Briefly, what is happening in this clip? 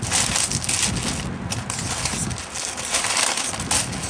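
Aerosol spray paint can hissing in short bursts as it is sprayed, over a low steady rumble.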